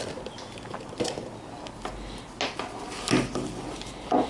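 Light clicks and taps of a headlamp and its magnetic charging cable being handled on a tabletop, about six separate knocks, the sharpest about three seconds in.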